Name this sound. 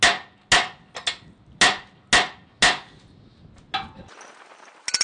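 hammer on anvil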